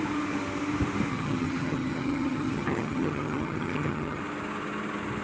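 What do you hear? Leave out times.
Excavator dropping a bucket of soil and rock into a light Mitsubishi dump truck's bed over running diesel engines.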